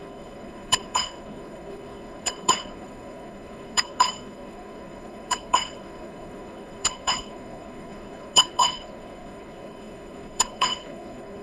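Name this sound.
phone beep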